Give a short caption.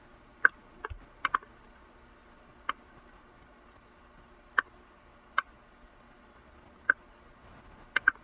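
Computer mouse button clicking: about a dozen short, sharp clicks at irregular intervals, a few of them in quick pairs.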